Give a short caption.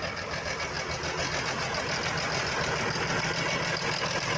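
Air-cooled diesel engine of a green Torpedo tractor idling steadily, heard close to the open engine bay.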